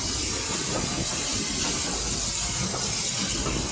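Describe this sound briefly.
Heritage railway carriage running along the track, heard from an open carriage window: a steady rumble of the wheels under a loud rushing hiss, with a few faint clicks from the rails.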